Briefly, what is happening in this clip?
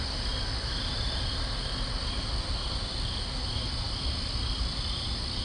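Crickets chirping in a steady night chorus, a high pulsing trill that keeps on without a break, over a low steady rumble.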